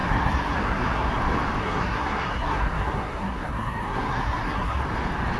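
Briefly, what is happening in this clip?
Steady hiss and scrape of sliding over groomed, packed snow, with a low rumble of wind buffeting the microphone that swells and eases a little.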